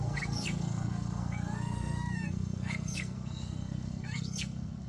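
Young macaque screaming, distressed at being left alone: several sharp, high shrieks that sweep up and down, with a longer arching wail in the middle. A steady low hum runs underneath.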